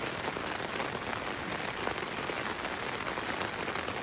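Heavy rain beating steadily on the fabric of a tent, heard from inside, a dense hiss full of fine drop impacts.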